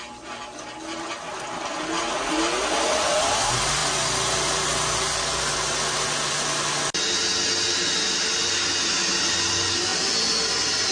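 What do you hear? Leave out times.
Belt grinder running with wooden knife handle scales pressed against the abrasive belt: a steady, loud grinding hiss over the motor's low hum.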